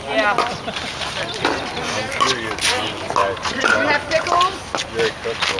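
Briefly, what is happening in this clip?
Pickleball paddles hitting a plastic pickleball, many sharp pocks at irregular spacing through play, with voices talking in the background.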